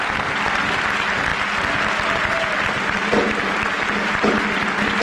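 Large audience applauding, dense steady clapping.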